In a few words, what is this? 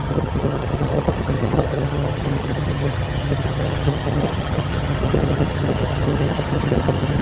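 skid steer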